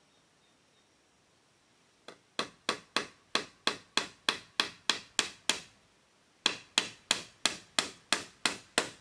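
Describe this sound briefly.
Hammer striking bamboo roof strips, driving nails into a split-bamboo edge batten on a bamboo roof. There is a short run of five blows.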